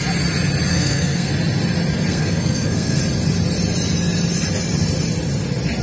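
Steady road and engine noise of a moving car, heard from inside the cabin, with a low hum under an even rush.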